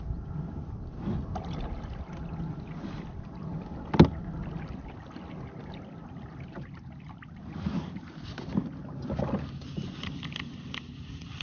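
Handling noise from a baitcasting rod and reel in a kayak: light clicks and knocks, with one sharp knock about three and a half seconds in and a cluster of smaller clicks near the end, over a low rumble that eases off partway through.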